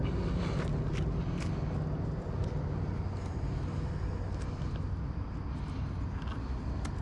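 Steady low engine hum that slowly fades, with a few light clicks over it.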